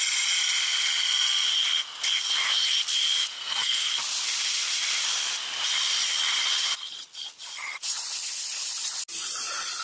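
Belt grinder grinding a steel sword blank: a steady hissing rasp with a high whine. It is broken by a few brief drops, the longest lasting about a second, some six and a half seconds in.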